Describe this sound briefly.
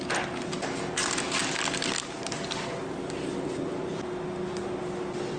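Steady hum of kitchen machinery.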